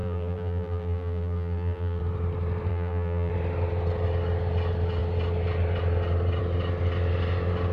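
Single-engine Mooney M20 light plane's piston engine and propeller droning steadily overhead, with a few steady tones. It grows gradually louder as the plane approaches.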